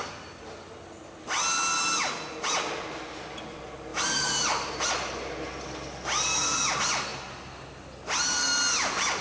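Pneumatic air drill run in short bursts of about a second, roughly every two seconds, each rising to a steady high whine and winding down as it drills into the aircraft's metal structure.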